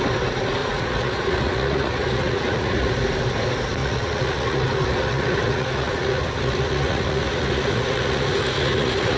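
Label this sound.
bicycle ride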